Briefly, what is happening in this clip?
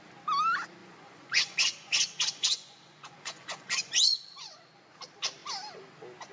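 Baby macaque crying in distress: rapid clusters of short, shrill squeals.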